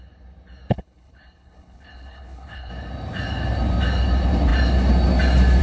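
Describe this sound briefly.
Commuter train of locomotive-hauled coaches approaching and running past: a low rumble growing steadily louder.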